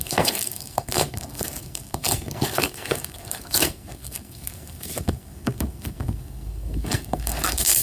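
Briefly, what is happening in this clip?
Hands squishing, stretching and kneading glossy slime: irregular sticky crackles and pops as it is squeezed and pulled apart.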